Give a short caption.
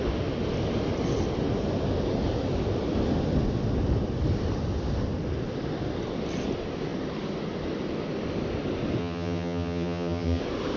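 Ocean surf breaking against a rocky lava shoreline, a steady heavy wash of water with wind buffeting the microphone.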